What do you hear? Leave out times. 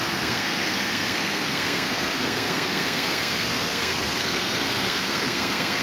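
Small waterfall: white water pouring over rock ledges makes a steady, loud rush that does not change.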